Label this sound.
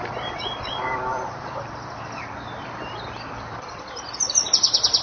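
songbird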